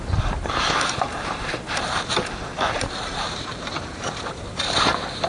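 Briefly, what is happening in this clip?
Fly line being stripped in by hand: a run of short scraping swishes and sharp ticks.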